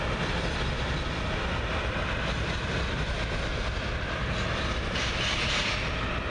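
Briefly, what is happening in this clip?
Coal train of hopper cars rolling across an elevated steel girder bridge: a steady noise of wheels on rails and cars passing.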